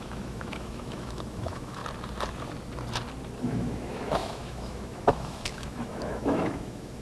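Bible pages being leafed through at a lectern: soft paper rustles and a few sharp clicks, the sharpest in the second half, over a steady low hum.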